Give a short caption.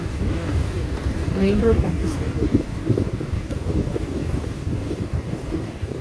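Wind buffeting the microphone over the low rumble of a moving safari vehicle, a steady noisy drone that swells and dips throughout.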